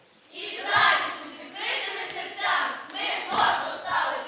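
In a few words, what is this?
children chanting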